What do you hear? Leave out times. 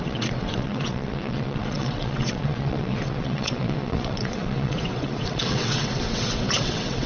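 Close-up eating sounds: biting into and chewing a cheese-sauce-covered chicken wing, with scattered wet mouth clicks and smacks.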